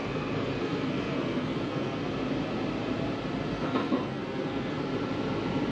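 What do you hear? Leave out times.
Washington Metro train heard from inside the car as it pulls out of the station. The traction motors whine, rising in pitch as it gathers speed, over a steady rumble of wheels on rail.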